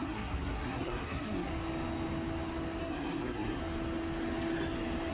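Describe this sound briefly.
Cabin running noise of a JR East E531-series electric commuter train cruising at speed.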